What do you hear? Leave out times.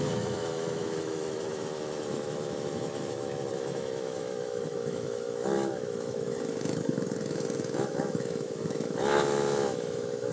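Motorcycle engine running while riding.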